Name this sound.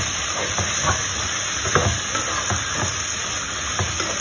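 frying food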